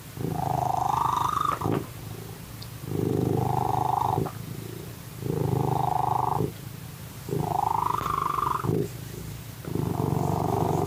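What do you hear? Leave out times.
A hairless cat purring steadily while being stroked.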